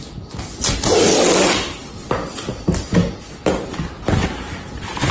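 Large sheets of paper rustling and crinkling as posters are unwrapped from their paper packaging, with one loud, longer rustle about half a second in and several short, softer ones after.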